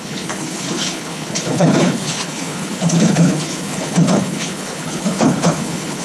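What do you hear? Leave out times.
Dry kindling sticks knocking and scraping against each other as they are stacked by hand into a small wood-burning stove to lay a fire, in a string of irregular light clatters.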